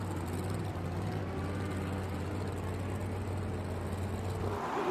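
Car engine sound under a rushing noise, with a steady low drone that drops out about four and a half seconds in. A wavering squeal comes near the start and again near the end.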